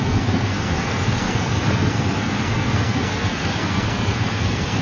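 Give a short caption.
Steady, loud roar of wind on the microphone mixed with breaking surf, with a deep rumble underneath.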